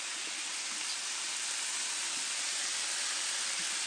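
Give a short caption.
Bacon strips sizzling on a flat stovetop griddle: a steady frying hiss that grows gradually louder as more strips go onto the hot surface.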